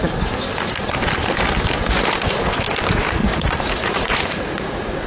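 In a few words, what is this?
paper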